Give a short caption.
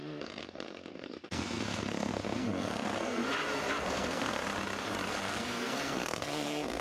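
Mitsubishi Lancer WRC rally car's turbocharged four-cylinder engine accelerating hard, revving up through the gears with a drop in pitch at each upshift.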